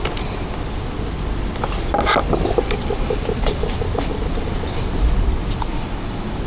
20 rue Monadey - Victoire, Bordeaux, France - WLD 2014 swifts just before they go to sleep
the swifts at my window. they are just leaving. + my clock. (Marantz PMD 661 Int Mic)
16 July, 21:00